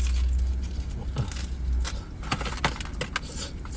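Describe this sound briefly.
Crunching bites and chewing of crispy fried chicken breading.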